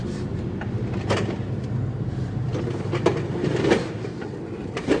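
Several short, sharp metal knocks and clanks, about five spread over a few seconds with the loudest near the middle, from parts being worked into place on a semi truck's drive shaft and yoke, over a steady low hum.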